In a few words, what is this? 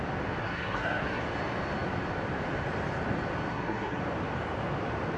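jet airliner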